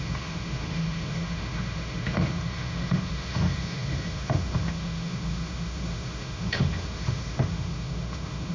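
Dried fish deep-frying in a small pot of hot oil, sizzling steadily, while a wooden spatula stirs it and knocks against the steel pot a few times.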